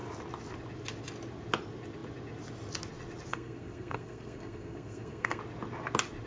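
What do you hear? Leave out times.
Scattered sharp clicks and light scraping of small plastic parts and a cable connector being handled as a breakout cable is fitted to the pi-top hub board in its plastic laptop case.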